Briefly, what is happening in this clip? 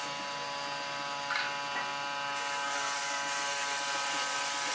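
Compressed-air spray gun hissing as it sprays finish onto wood, over a steady mechanical hum.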